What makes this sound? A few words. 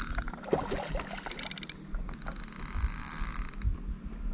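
fishing reel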